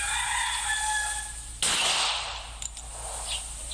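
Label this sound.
rooster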